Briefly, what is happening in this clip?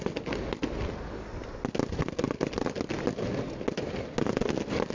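Aerial fireworks display.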